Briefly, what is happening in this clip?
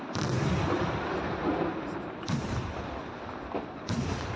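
Aerial firework shells bursting overhead: four sharp bangs.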